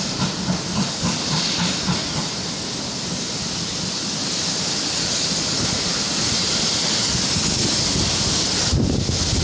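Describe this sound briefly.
GWR Hall class 4-6-0 steam locomotive No 4936 'Kinlet Hall' working in.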